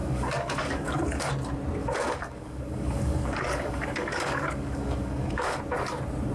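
Caterpillar heavy-equipment diesel engine running steadily, with irregular clanks and rattles about once a second from the working machine.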